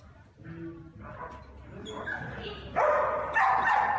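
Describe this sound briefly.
Dog barking over and over as it runs an agility course.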